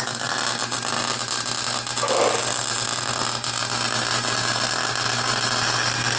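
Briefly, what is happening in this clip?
MIG welder arc crackling and sizzling on steel go-kart steering spindle brackets.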